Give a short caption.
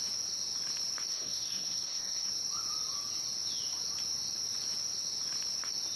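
Steady high-pitched drone of an insect chorus in dense bamboo forest.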